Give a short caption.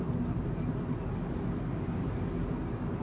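Steady road and engine noise of a car driving on a city road, heard from inside the cabin.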